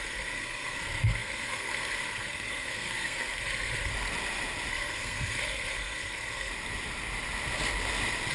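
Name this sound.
river rapids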